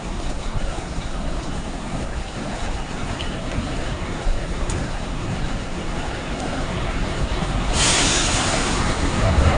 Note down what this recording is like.
H4n Zoom, walk through old city over Wettsteinbrücke and then left